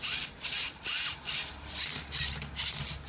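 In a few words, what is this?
robot motor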